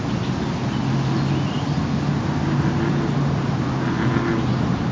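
Steady rumble of distant road traffic, with the hum of engines rising and fading underneath.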